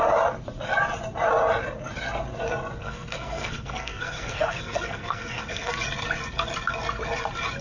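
Metal spoon stirring a thin liquid jelly mixture in a metal pot: swishing through the liquid with many small clinks and taps against the pot, louder swishes near the start and around one and a half seconds in, tailing off near the end.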